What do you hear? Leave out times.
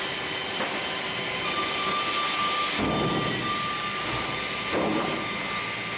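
Multiple rip saw with four circular blades running and sawing a live-edge board.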